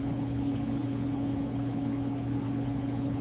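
Steady machine hum of a powered-up Haas CNC lathe standing with its spindle stopped: a low drone with a higher steady tone above it and a faint hiss.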